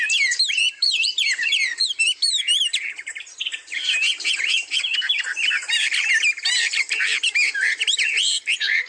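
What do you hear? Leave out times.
Several songbirds singing and chirping at once: a dense, continuous chorus of overlapping twitters and whistled phrases.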